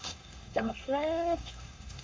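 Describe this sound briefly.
Utensil clinking and scraping against a bowl and scallop shells as sauce is dipped out and brushed onto scallops on a charcoal grill.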